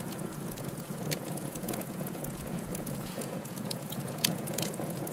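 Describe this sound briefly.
Wood logs burning in a fireplace: faint, irregular crackling and small pops over a soft, steady hiss of the fire.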